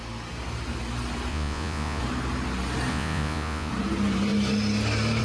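A motor vehicle's engine rumbling past on the street, growing louder and loudest about four and a half seconds in.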